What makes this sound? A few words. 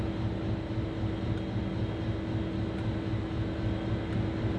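diesel locomotive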